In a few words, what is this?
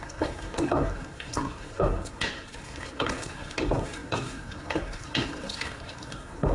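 spoon stirring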